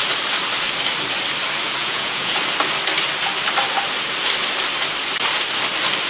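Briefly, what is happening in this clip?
Steady rain falling: an even hiss laced with many sharp ticks of individual drops striking.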